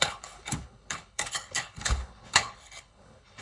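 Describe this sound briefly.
A metal knife scraping and clicking around egg rings in a metal tin, working loose fried eggs that have stuck.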